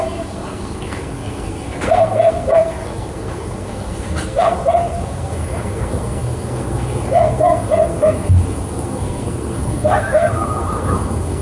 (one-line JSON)
{"title": "Bahitgul Boutique-Hotel, Bakhchsysaray, Crimea, Ukraine - street dogs, wild birds and other guests - from day to night", "date": "2015-07-17 11:00:00", "description": "11am an 11pm: same place (at svetlana's favourite Tatar hotel), glued together. All plants, animals, weather, honking cars, hotel-guests and radio-programs communicate with one-another. Does the zoom recorder reveal that?", "latitude": "44.75", "longitude": "33.88", "altitude": "225", "timezone": "Europe/Simferopol"}